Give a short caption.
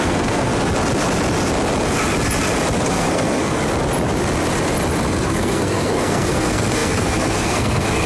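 Loud, steady wind noise on the microphone of a moving scooter, with the scooter's engine running steadily underneath.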